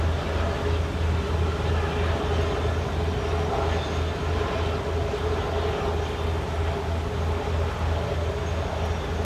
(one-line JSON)
{"title": "Cliff Cave Park, Oakville, Missouri, USA - Mississippi River Towboat", "date": "2022-02-21 14:34:00", "description": "Recording of towboat passing on Mississippi River.", "latitude": "38.46", "longitude": "-90.29", "altitude": "124", "timezone": "America/Chicago"}